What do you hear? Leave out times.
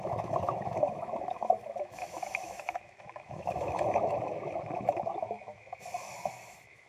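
Scuba diver breathing through a regulator underwater: a short hiss of each inhalation.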